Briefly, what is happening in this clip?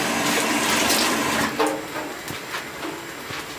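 Pot of salted potatoes at a rolling, foaming boil, the water bubbling steadily.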